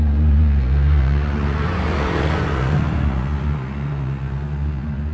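A motor vehicle running and passing by: a low engine hum under a rushing noise that swells to a peak about halfway through and then fades.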